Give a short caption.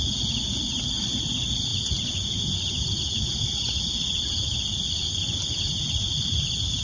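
Night insect chorus of crickets chirring steadily in a high, even band, with a low rumble underneath.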